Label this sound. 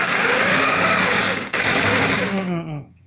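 jigsaw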